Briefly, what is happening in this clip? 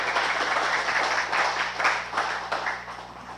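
Audience applauding.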